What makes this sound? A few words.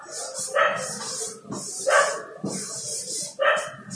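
dog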